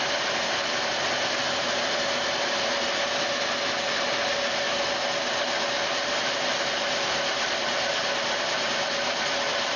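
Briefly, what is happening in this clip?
Laser engraver running while it engraves: a steady machine hum and hiss with one held mid-pitched tone, unchanging throughout.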